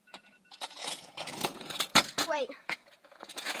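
Kick scooter clattering on hard ground during a failed trick attempt: a run of metallic rattles and clacks, with one sharp clack about two seconds in.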